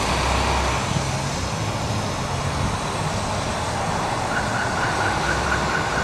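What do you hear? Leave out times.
Hino box truck's diesel engine running as it pulls away along the street, with other traffic.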